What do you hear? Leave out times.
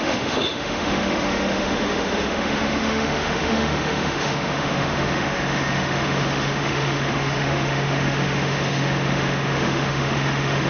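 Garbage truck's diesel engine running steadily at the kerb.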